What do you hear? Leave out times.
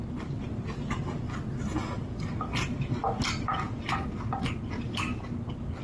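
A person chewing quinoa rice with thick soybean paste (gangdoenjang) close to the microphone: irregular wet mouth smacks and clicks, some of them much louder than the rest.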